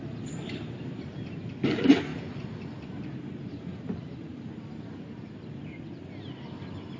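Railway station background: a steady low rumble, with a sharp clank about two seconds in and a smaller knock a couple of seconds later, and faint bird chirps near the end.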